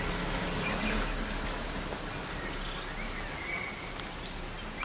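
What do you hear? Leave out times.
Outdoor ambience under rain clouds: a steady hiss with a few sharp ticks, and short high chirps from a distant bird now and then.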